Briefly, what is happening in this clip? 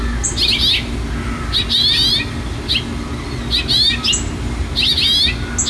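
House finches calling.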